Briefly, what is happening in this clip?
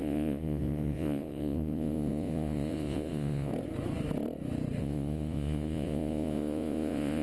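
Motocross dirt bike engine being ridden hard, its pitch rising and falling again and again as the throttle is opened and closed through the gears and corners.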